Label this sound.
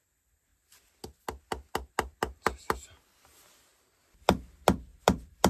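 mallet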